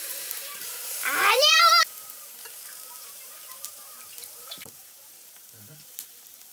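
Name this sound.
frying food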